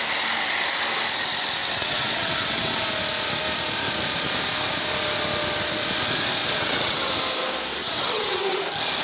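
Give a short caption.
Corded electric drill driving a 2½-inch hole saw through PVC pipe. The motor runs steadily, its pitch sagging and recovering as the saw cuts.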